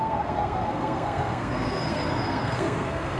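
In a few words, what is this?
street traffic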